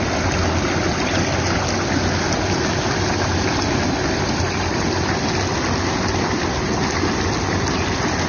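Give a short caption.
Jaquar outdoor spa (hot tub) running with its jets on: a steady rush of churning, bubbling water over a constant low machine hum.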